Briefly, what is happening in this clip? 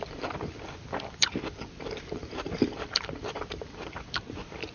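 Close-up chewing of a mouthful of crisp lettuce salad.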